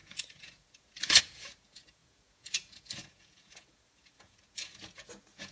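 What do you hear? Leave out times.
Hands handling a plastic model coach body and red and black wire on a cutting mat: scattered light clicks, taps and rustles.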